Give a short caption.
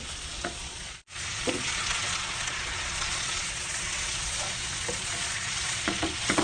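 A beef udon stir-fry sizzling in a nonstick frying pan while a wooden spatula stirs it, with many short clicks and scrapes of the spatula against the pan.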